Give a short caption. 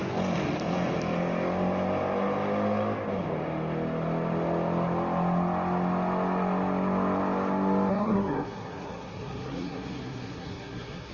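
Chevrolet Chevelle hot rod's engine idling loudly at the drag-strip start line.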